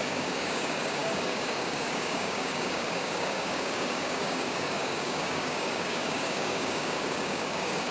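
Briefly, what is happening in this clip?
Steady, even hiss of blowlamps burning on the cylinder heads of a 1925 Gardner 4T5 gas-oil engine, heating them before the engine is started. No engine beat is heard.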